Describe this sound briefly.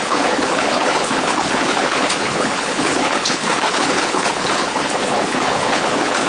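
Heavy rain falling: a steady hiss with frequent sharp ticks and taps of single drops hitting surfaces close by.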